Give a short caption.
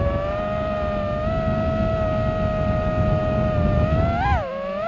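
Racing-drone (FPV quadcopter) electric motors and propellers whining in flight, picked up by its onboard camera. The tone holds fairly steady and creeps slowly upward.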